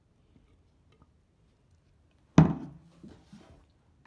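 A large plastic drinking cup set down with one sudden, loud thump a little past halfway, followed by a few fainter knocks and a small click near the end.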